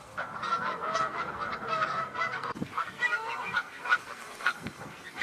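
A flock of waterfowl calling continuously, with many overlapping calls. In the second half, short whistled calls rise and fall in pitch.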